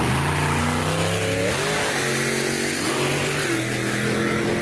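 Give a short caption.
Monster truck engines running loud as the trucks drive slowly past one after another.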